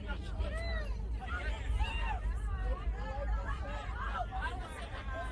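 Several people shouting and talking over one another in an airliner cabin, with raised, strained voices throughout, over a steady low rumble.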